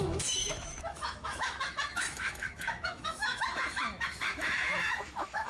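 Chickens clucking and squawking: a quick, irregular run of short calls, with one sharp rising squawk about half a second in.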